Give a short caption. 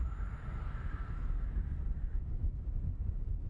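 ICE 4 (class 412) high-speed train running away into the distance.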